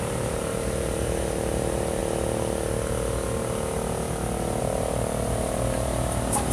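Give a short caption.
A steady, unchanging low mechanical hum with a constant drone.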